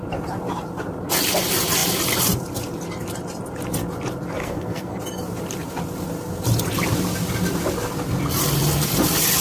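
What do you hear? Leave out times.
Kitchen knife cutting salted vegetable on a wooden chopping board, a run of short knocks and clicks.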